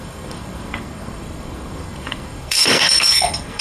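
Spring-loaded Zappa bottle-cap launcher firing with a sudden snap about two and a half seconds in, and the metal bottle cap clattering and ringing for about a second as it lands across the room. A few faint handling ticks come before it.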